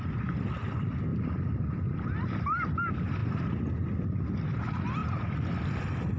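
Wind rumbling on the phone's microphone at the edge of the sea, with a faint steady high tone running underneath. A few short high squeaks rise and fall briefly about two and a half seconds in and again about four and a half seconds in.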